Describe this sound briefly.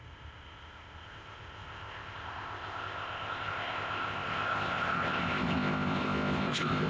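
Long freight train approaching and rolling past.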